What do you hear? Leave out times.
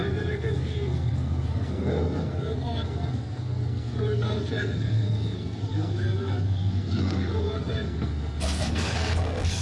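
V8 American Saloon stock car's engine running steadily at low revs on a slow lap, with voices talking over it and a few brief sharp sounds standing out.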